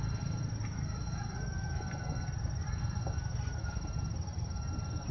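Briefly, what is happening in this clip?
Outdoor rural ambience.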